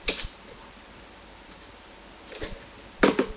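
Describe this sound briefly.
Sparse plastic clicks and taps from handling a pyraminx puzzle, a Stackmat timer and a computer mouse on a desk.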